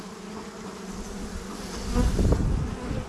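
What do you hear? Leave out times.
Honeybees buzzing in a steady hum around an open hive.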